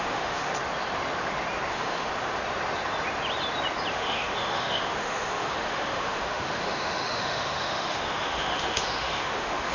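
River flowing steadily over riffles, with short bird chirps around the middle and a couple of faint clicks near the end.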